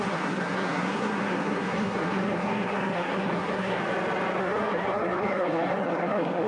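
Aircraft engine droning steadily as a plane flies over, a constant hum over a wash of noise that swells slightly.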